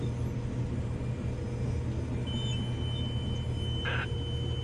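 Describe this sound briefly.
Combine harvester running steadily while harvesting corn, heard from inside the cab: a constant low engine and threshing rumble with a steady hum.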